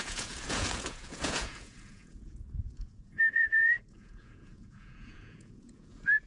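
Footsteps rustling through dry cover, then three quick, high whistle toots and, a couple of seconds later, one more short toot that slides up in pitch: a hunter whistling to his bird dog.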